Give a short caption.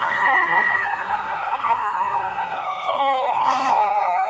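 Several fire-apparatus sirens wail at once, their pitches overlapping as each one rises quickly and falls slowly. Loud horn blasts cut in a few times.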